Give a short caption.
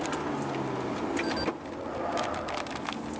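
Lexus GS sedan's engine heard from inside the cabin, revving up and easing off repeatedly as the car accelerates hard and lifts.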